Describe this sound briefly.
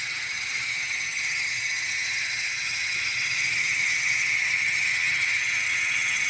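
N-scale model train running on the track.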